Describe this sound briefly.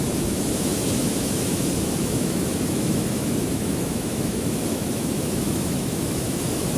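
Ocean surf breaking on a beach.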